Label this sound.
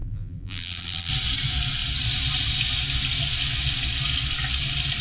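water tap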